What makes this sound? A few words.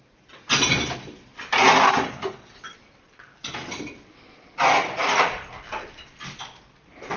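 shovel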